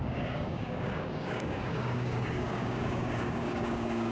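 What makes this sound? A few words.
turboprop airplane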